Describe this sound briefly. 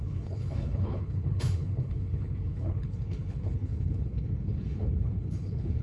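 Steady low rumble of an express passenger train running along the track, heard from inside the carriage.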